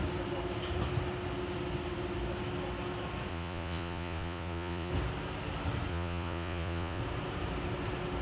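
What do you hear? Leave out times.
Rubber-tyred automated metro train running along an elevated guideway, heard from inside the car: a steady rolling rumble with a constant hum, and a few light knocks.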